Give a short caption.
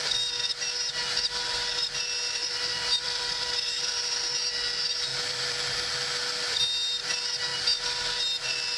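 CNC router spindle running with a steady high whine while its cutter mills a spoked wheel out of hardwood.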